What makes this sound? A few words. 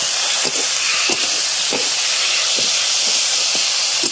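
frying food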